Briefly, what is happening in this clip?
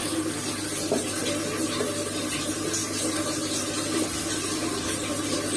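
Water trickling steadily from a plastic tube into the cut-off plastic-bottle basin of a homemade bottle fountain.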